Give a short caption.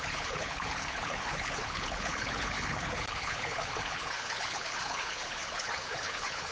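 Shallow stream water trickling and flowing over rocks and sand, a steady running-water sound.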